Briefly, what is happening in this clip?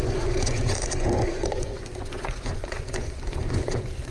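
Mountain bike ridden at race speed: heavy wind rumble on the onboard camera microphone over the rattle and tyre noise of the bike.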